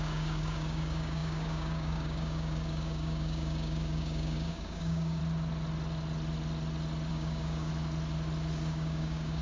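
Single-deck bus's engine running, heard from the passenger saloon as a steady low hum that briefly dips about halfway through.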